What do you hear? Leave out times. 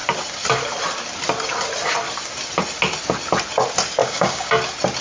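Wooden spatula stirring and scraping chopped onion and garlic in a nonstick skillet, irregular taps against the pan over a steady low sizzle of the onions frying in oil.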